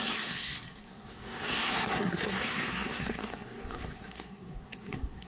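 Fly rod and fly line being handled: a rustling hiss as the line is drawn through the fingers, loudest with a sharp click about one and a half seconds in, then a few separate light clicks near the end.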